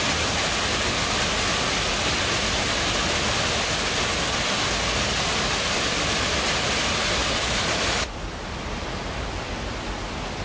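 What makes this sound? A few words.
stream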